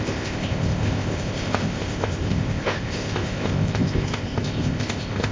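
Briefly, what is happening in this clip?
Freight train cars rolling past in a steady low rumble, their wheels clicking over the rails at irregular intervals.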